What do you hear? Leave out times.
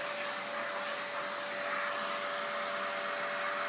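Vacuum cleaner running steadily with its hose nozzle drawing at a cat's fur: an even rush of air over a steady motor whine.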